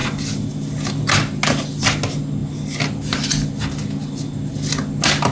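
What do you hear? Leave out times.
Tarot cards being handled and laid down one at a time on a wooden tabletop: a scattered run of quick card clicks and slaps.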